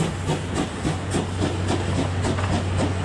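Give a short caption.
C11 2-6-4T steam tank locomotive working hard.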